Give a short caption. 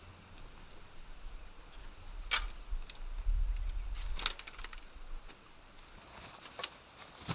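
A bamboo lattice panel rustling and clattering as it is handled and laid on grass, in four sharp swishes with light clacks of bamboo strips between them.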